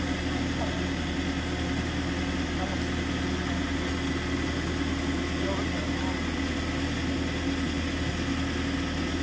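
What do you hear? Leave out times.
A motor-vehicle engine idling steadily, a constant low hum, with faint voices behind it.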